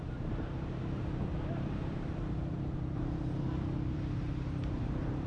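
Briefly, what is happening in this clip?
Steady low engine hum of motor traffic, with a constant drone and no sudden events.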